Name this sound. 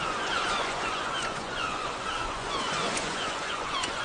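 ocean waves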